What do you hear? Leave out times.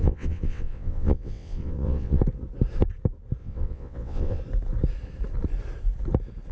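Footsteps on rough, steep ground with gear rustling and rattling against a chest-mounted camera, and scattered sharp clicks and knocks throughout.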